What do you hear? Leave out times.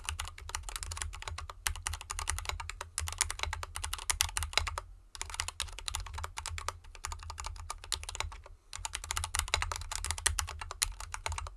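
Continuous fast typing on a GK64X mechanical keyboard with lubed Gateron Yellow linear switches and XDA keycaps, in an aluminium case with dampening foam and set on felt fabric. Brief pauses come a few times.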